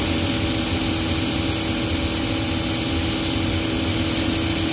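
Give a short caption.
Shoe repair finishing machine running: a steady motor hum over an even hiss, as a stacked leather heel block is ground to an angle against its sanding wheel to set the shoe's pitch.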